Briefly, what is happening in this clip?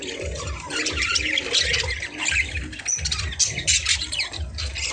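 Budgerigars chirping and warbling in rapid, varied bursts, with quieter stretches between.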